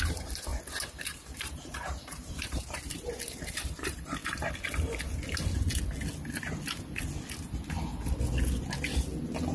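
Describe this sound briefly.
Dog chewing a dried pig-ear treat, a steady run of crunches and jaw clicks as it works the hard piece with its back teeth.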